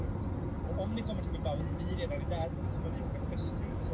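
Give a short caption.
Steady low road and engine rumble inside a motorhome's cab at motorway speed, with voices talking over it.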